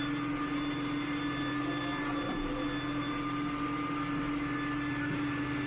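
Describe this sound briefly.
Roomba S9+ robot vacuum running on carpet.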